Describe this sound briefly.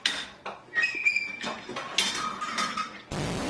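A tiger cub wrestling with an office chair: repeated irregular knocks and clattering as the chair's base and casters bang about on a hard floor.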